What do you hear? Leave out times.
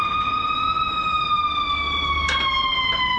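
Emergency vehicle siren sounding a slow wail over city street traffic.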